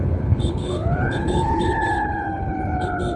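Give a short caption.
Emergency vehicle siren wailing in traffic.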